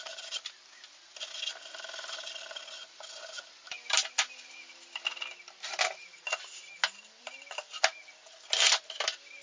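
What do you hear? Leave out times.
Woodworking sounds: a long run of sharp clicks and knocks as bar clamps are set and tightened on pallet boards.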